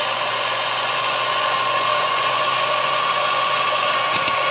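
Sherline mill running, its spindle motor and the stepper-driven rotary table turning the workpiece, giving a steady motor whine that creeps up slightly in pitch over the last few seconds.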